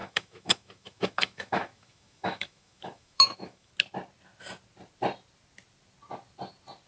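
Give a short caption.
Close-miked eating sounds: an irregular run of short clicks and smacks from chewing, with the small taps of chopsticks against the dish.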